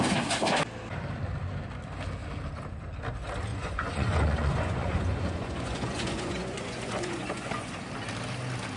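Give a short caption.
Diesel engine of a Hyundai HL770-9A wheel loader running while it works debris, its pitch rising and falling at times.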